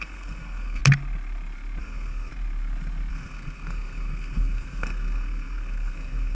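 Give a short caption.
Off-road motorcycle engine running as the bike climbs a rough dirt trail, its revs rising and falling. Three sharp knocks cut through.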